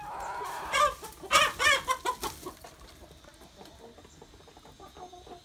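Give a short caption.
Chickens and roosters clucking.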